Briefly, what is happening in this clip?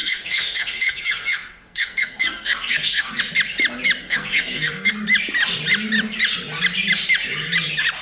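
Baby budgerigar chick cheeping.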